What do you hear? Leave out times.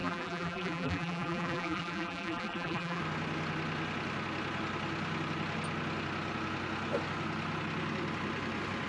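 Eicher 555 tractor's diesel engine running with a low, steady note.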